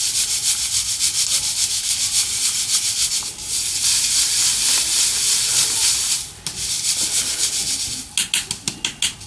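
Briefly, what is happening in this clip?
Hand-turned rotary stone quern grinding grain: a steady, gritty rumble of the upper stone rubbing round on the lower one, with occasional small knocks.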